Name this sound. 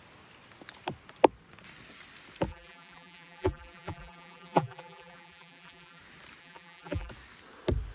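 rain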